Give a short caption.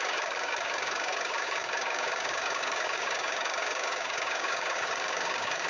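A vehicle engine running steadily.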